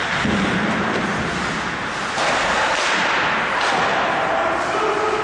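Ice hockey play: skates scraping on the ice and a steady rush of rink noise, with occasional knocks and thuds from sticks, puck or bodies against the boards.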